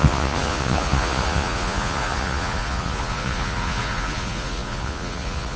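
Jeep wading through deep floodwater: water sloshing and rushing against the vehicle over a low rumble, easing off slightly toward the end.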